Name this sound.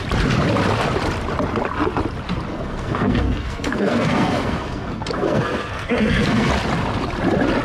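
kayak paddle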